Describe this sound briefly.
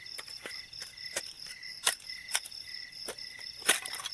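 Crickets chirping steadily in a fast pulsing trill at two pitches, with frequent sharp snaps and clicks of dry twigs being broken and handled for a campfire.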